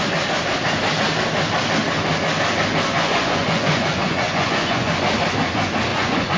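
Narrow-gauge steam train running, a steady hiss and rattle of the train on the move. Near the end its whistle starts, one steady note.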